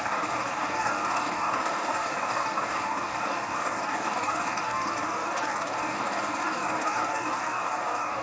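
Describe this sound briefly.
Harbor Freight mill-drill-lathe combination machine running steadily as its fly cutter takes a surfacing pass across a workpiece clamped in the vise.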